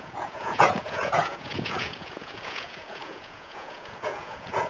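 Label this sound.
dog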